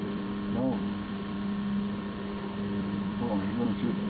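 A steady electrical hum, one low tone with fainter overtones, under a short quiet spoken word about a second in.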